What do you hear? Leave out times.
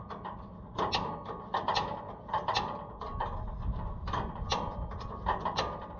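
A wrench working a nut off a carriage bolt on the combine's sheet-metal frame: irregular metal-on-metal clicks, often two or three close together, as the wrench is swung and reset on the nut.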